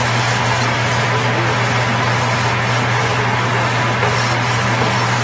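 Paper towel held in tongs rubbed back and forth across a flat metal stovetop griddle to clean it, over a steady low hum and hiss.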